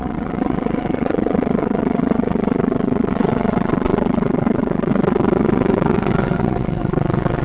Washington Park, South Doctor Martin Luther King Junior Drive, Chicago, IL, USA - walking washington pk (bugs and helicopters)
10 August 2013, 14:20